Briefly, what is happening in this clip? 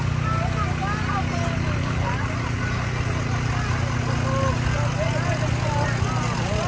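Engines of slow-moving parade vehicles running with a steady low hum, while many spectators' voices call out and chatter over it.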